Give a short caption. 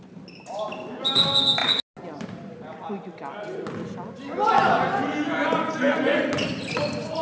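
Basketball game in a gym: the ball bouncing on the court floor, with players and spectators shouting, echoing in the hall.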